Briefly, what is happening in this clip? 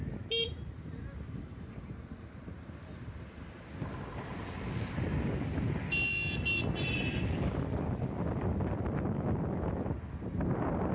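Steady low rumble of a moving motorbike and wind on the microphone, with short horn toots.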